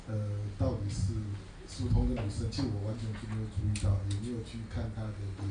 Nanhai Gallery - Young artists forum
Young artists forum, With curator and art critic and teacher Talk, Sony Pcm d50+ Soundman OKM II